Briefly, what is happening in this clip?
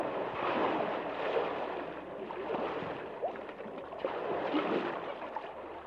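Hippos in water.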